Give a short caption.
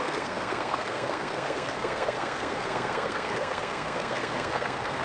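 Fast-flowing freshwater creek water rushing steadily: an even hiss of moving water with faint scattered ticks and crackles.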